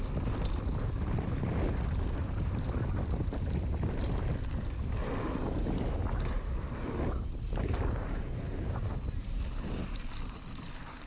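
Wind buffeting the camera's microphone as a mountain bike rolls fast down a gravel trail, with tyre noise and the clicks and rattles of the bike over bumps. The rush eases a little near the end.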